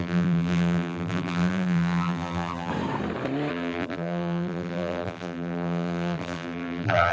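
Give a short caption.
Rally cars taken one after another through a tight tarmac bend. Each engine is revved hard, its pitch sweeping down on braking and climbing again through the gears as it accelerates away.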